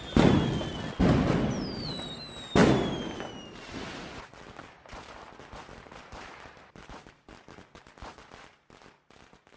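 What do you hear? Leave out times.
Firework rocket going off: a falling whistle, a brief pause.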